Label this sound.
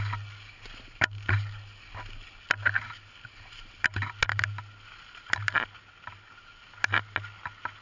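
skis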